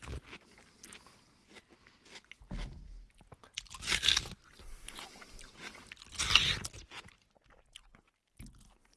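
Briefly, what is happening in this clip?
Close-up bites and chewing of crisp, burnt battered onion rings.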